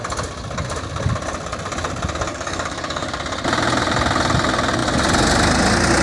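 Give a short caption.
Swaraj 744 XT tractor's three-cylinder diesel engine running steadily under load as it pulls a rotavator through the soil.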